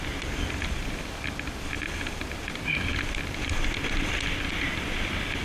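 Snowboard gliding through deep powder snow: a steady low rumble with scattered light ticks and crackles.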